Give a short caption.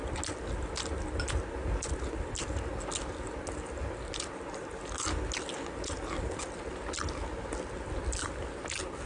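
A person chewing food close to the microphone, with many short sharp clicks and a metal spoon scraping against glass dishes now and then, over a steady low hum.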